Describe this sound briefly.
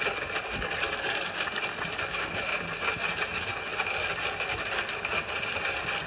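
A flock of Zwartbles sheep eating feed from a metal trough: a steady, dense crunching and clicking of many mouths chewing and muzzles working through the feed on the metal.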